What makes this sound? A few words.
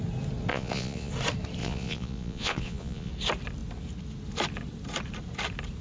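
knife chopping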